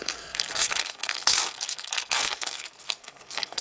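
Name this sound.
card pack wrapper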